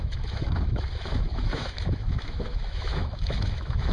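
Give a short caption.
Wind buffeting the microphone in a low rumble, over a steady hiss of small waves and short splashes of water against a kayak hull as it moves across choppy water.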